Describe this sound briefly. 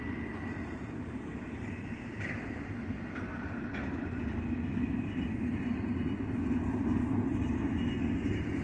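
Double-stack intermodal freight cars rolling past: a steady rumble of steel wheels on rail, with brief high squeals now and then.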